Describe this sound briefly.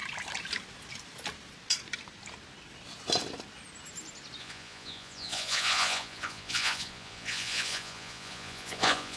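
Cluster beans, onions and tomatoes being washed by hand in a steel wok of water: irregular splashes and sloshes with the odd sharp click.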